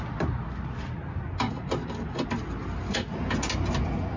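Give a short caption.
Hand ratchet with a 10 mm socket loosening the fog light's mounting bolts: a long run of sharp, irregular metallic clicks and clinks.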